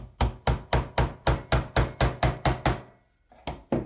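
Small hammer tapping pins into a plywood deck plate and keel: a quick run of about a dozen sharp taps, about four a second, then a brief pause and three more taps near the end. The pins are being driven in a line across the keel to pull the deck plates down flush.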